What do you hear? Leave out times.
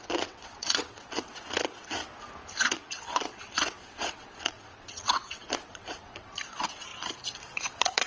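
A person biting off and chewing chunks of a large slab of hard ice. There are rapid, irregular sharp crunches and cracks as the ice breaks between the teeth, with a couple of brief pauses.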